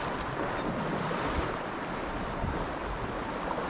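Steady rushing of a shallow mountain river flowing over cobbles and a riffle.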